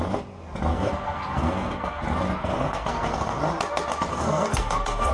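A 2JZ-swapped Nissan Silvia drift car's engine runs with a pulsing, lumpy rumble and is blipped, the pitch rising in short revs. Sharp cracks come thick and fast in the second half.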